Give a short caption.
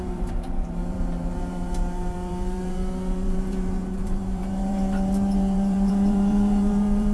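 Race car's rotary engine heard from inside the cabin under hard acceleration. Its pitch climbs steadily through the gears.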